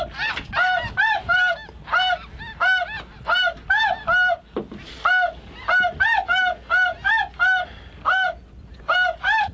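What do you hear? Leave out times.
Geese honking.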